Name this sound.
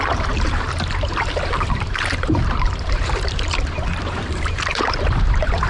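kayak paddle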